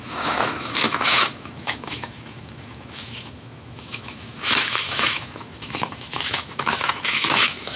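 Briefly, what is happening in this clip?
Paper pages of a handmade junk journal being turned and handled, giving faint, irregular rustles and crinkles of stiff, aged paper.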